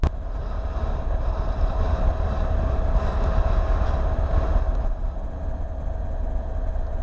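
A locomotive-hauled train approaching through a station: a steady rumble with a held mid-pitched tone, cutting in suddenly just after the start.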